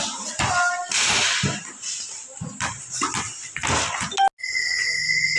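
Irregular knocks, taps and thuds, ending in a loud knock about four seconds in. Then, after a sudden cut, a steady chorus of crickets chirring at night with one continuous high trill over a low hum.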